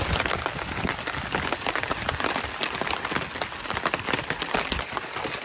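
Heavy rain pattering, with big drops dripping irregularly off a rain tarp. A low rumble under it drops away near the end.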